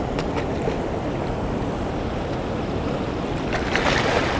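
Steady rush of high water gushing over a concrete spillway and running fast past a rocky bank, with some wind on the microphone. A brief louder hiss swells up about four seconds in.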